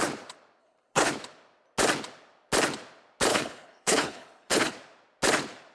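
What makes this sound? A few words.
rifle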